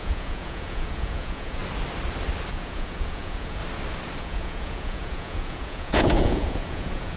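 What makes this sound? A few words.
rifle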